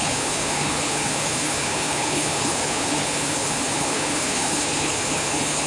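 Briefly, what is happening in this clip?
Steady hissing, humming noise while a TIG weld is run on 316 stainless steel pipe.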